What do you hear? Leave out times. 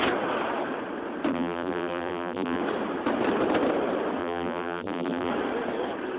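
Aerial fireworks shells bursting in a display.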